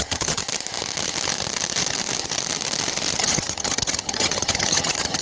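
Firework fountain spraying sparks: a steady hiss with dense, rapid, irregular crackling.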